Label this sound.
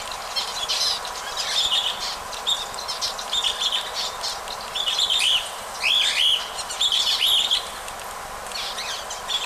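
bird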